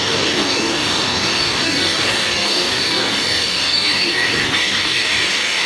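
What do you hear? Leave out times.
CSX freight train of open-top hopper cars rolling past on curved track. Steel wheels run on the rails with a steady rumble and thin high-pitched flange squeal, and now and then a sharp click as wheels cross rail joints.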